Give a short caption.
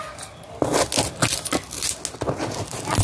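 Clear packing tape and plastic wrap being torn and crinkled off a cardboard parcel by hand, in irregular rasping tearing strokes.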